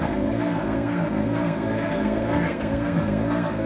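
A fishing boat's engine running steadily, its note wavering in an even rhythm about twice a second.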